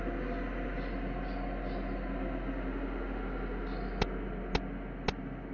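Steady electrical hum with hiss. From about four seconds in, sharp clicks come evenly, about twice a second.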